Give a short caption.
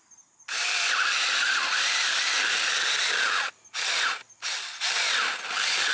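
Battery-powered mini chainsaws cutting through a 3-inch honeysuckle branch. First comes the Alloyman 6-inch 20 V saw.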